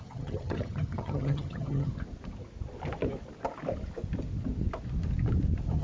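Small open fishing boat at sea: water lapping against the hull and wind on the microphone, with scattered light knocks and clicks from a fisherman working at the gunwale. The rumble grows a little louder near the end.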